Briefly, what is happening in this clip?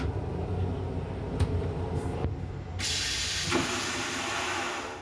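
M8 railcar toilet flushing.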